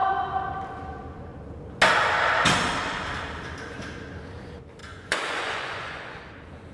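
A drawn-out shout for help fades out, followed by three sudden loud metal crashes from a loaded barbell and its weight plates, two close together about one and a half seconds in and one near the middle, each ringing out for a second or two.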